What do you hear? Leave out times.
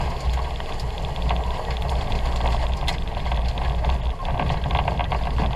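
Ford Fiesta 1.2 engine running hard under racing load, heard from inside the cabin as a steady low rumble with road and tyre noise, broken by frequent sharp clicks and knocks.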